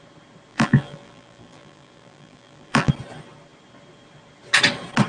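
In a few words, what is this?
computer click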